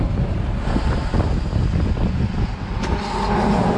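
A fishing boat's engine running steadily, with a sharp click about three seconds in.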